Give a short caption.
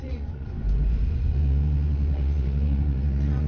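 Double-decker bus engine and automatic gearbox heard from inside the bus.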